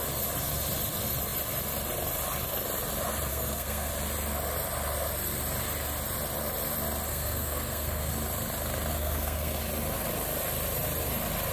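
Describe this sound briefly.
Turbine helicopter running on the ground with its main rotor turning: a steady low beat of the blades under a thin, steady high whine.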